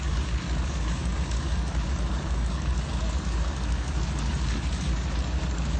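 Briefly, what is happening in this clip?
Radial engines of North American T-6 Texan trainers, Pratt & Whitney R-1340 nine-cylinder Wasps, running at taxi power: a loud, steady, low rumble.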